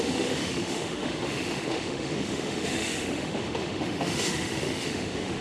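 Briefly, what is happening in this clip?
Freight cars rolling by at speed: a steady rumble of steel wheels on rail.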